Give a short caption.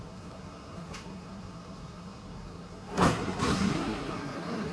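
Stockholm metro train heard from inside the car: a steady running hum with a whine that falls in pitch as the train slows.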